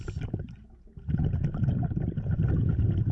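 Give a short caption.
Scuba diver breathing through a regulator underwater, heard through the camera housing.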